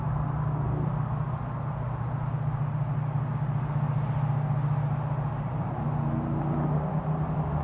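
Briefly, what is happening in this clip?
Outdoor night ambience: a steady high insect trill, as of crickets, over a louder low mechanical hum that wavers slightly.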